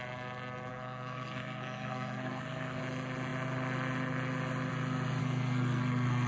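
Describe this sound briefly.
A weight-shift microlight trike's engine and propeller droning as it flies past.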